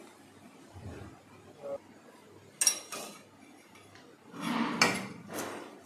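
Metal kitchenware being handled over a cooking pot: a few light clinks and knocks of a steel bowl and utensils, with a short scraping rustle about five seconds in, as rice is brought over to layer onto the chicken.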